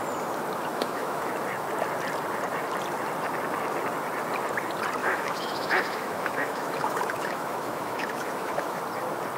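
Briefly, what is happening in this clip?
Sea waves washing over rocks in a steady rush.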